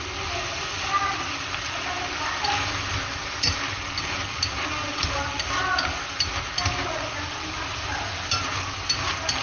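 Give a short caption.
String beans and meat sizzling as they are stir-fried over high heat in a stainless steel pot. Chopsticks click and scrape against the pot's side at irregular moments throughout.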